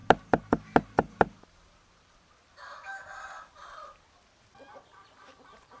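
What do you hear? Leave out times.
Cleaver mincing garlic on a wooden chopping block.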